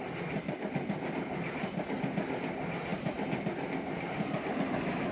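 XPT passenger train passing through the station, its carriages' wheels clattering over the rails in a dense, continuous run of clicks.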